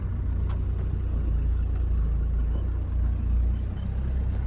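Sherp all-terrain vehicle on the move, its diesel engine running at a steady low drone.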